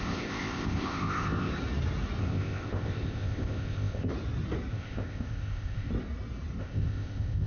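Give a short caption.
SECR O1 class 0-6-0 steam locomotive approaching slowly with a steady hiss of steam, growing louder as it comes alongside. After a sudden cut, passenger coaches roll past close by with a louder low rumble and clatter of wheels on the rails.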